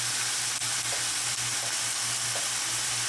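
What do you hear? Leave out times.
Potatoes and ground meat sizzling in a frying pan.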